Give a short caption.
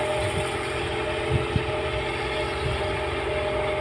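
New Holland 8060 combine harvester running steadily while harvesting rice, a continuous engine drone with a steady mechanical whine from the threshing machinery.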